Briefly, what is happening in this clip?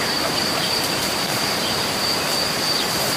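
Steady high-pitched insect trill, cricket-like, running without a break over faint meadow ambience, with a few faint short ticks.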